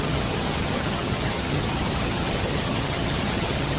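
Steady outdoor background hiss, with a single high, thin whistle that slides downward, about one and a half seconds in.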